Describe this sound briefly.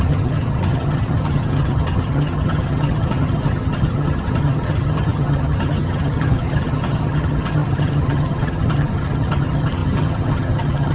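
GE ES44AC locomotive's GEVO-12 V12 diesel engine idling with a steady, low rumble.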